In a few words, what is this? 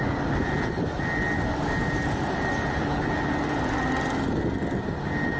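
reversing alarm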